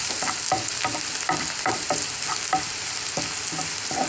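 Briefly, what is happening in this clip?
Sliced onions and garlic sizzling in hot oil in a frying pan as they are browned for a tempering, stirred with a wooden spatula that clicks and scrapes against the pan.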